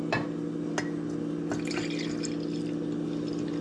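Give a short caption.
Coffee poured from a glass coffee-maker carafe into a ceramic mug, a steady pour filling the mug.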